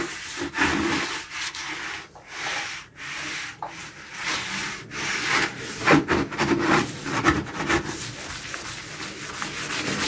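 A hand rubbing finish into the outside of a turned alder hollow form: irregular swishing of skin on wood, with a few brief pauses.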